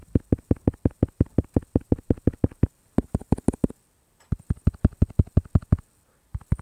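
A rapid run of soft low thuds, about five or six a second, in three bursts that stop and start again.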